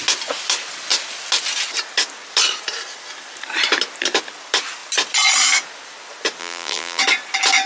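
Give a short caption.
Metal spatula scraping and knocking against a metal wok while noodles are stir-fried, with a light sizzle. The strokes come as many short, irregular clicks and scrapes.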